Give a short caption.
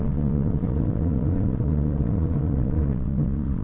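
Nissan 370Z's 3.7-litre V6 running through a Tomei titanium cat-back exhaust with test pipes, on the move.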